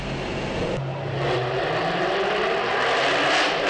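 Car engine running under way, heard from inside the cabin with road and wind noise; the sound swells louder about a second in as the car picks up speed.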